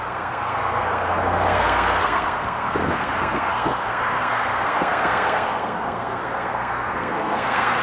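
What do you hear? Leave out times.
Road traffic: passing vehicles swell and fade over a steady low hum.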